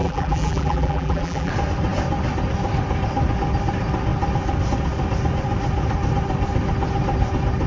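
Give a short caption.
Steam traction engine running belted under load, its exhaust chuffing in a fast, steady beat.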